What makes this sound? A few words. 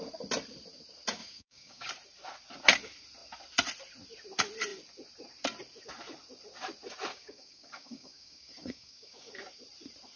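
knocks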